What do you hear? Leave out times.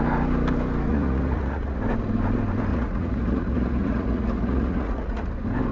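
Yamaha Ténéré 700's parallel-twin engine running at steady revs as the bike climbs a rough cobbled track.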